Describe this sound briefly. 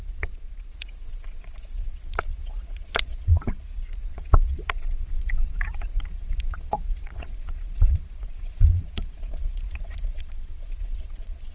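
Muffled underwater sound picked up by a submerged camera: a steady low rumble of water.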